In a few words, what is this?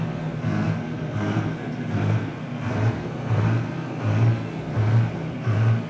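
tractor engine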